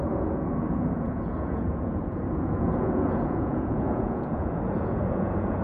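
Large jet airliner flying low overhead on approach to land: a steady engine rumble that swells slightly about two and a half seconds in.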